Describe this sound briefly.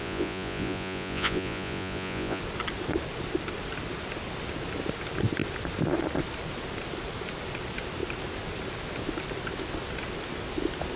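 Underwater ambience picked up through a camera housing on the seabed: a faint steady hum with scattered short clicks and pops, a few of them in quick clusters.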